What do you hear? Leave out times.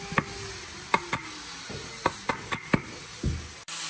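Sharp hammer blows on a wood chisel, in short runs of several strikes, chopping a mortise into a hardwood block.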